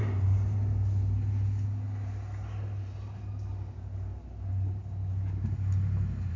Sound effects > Animals
Livestock - Various; Pig, Cow, Goat, and Sheep
Various livestock vocalizing; 2nd to last bleat is a goat, and the very last bleat is a sheep; recorded with an LG Stylus 2022.